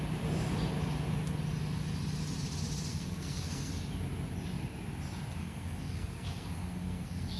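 Outdoor ambience: birds chirping in short calls every half second or so, over a steady low hum and a thin constant high tone.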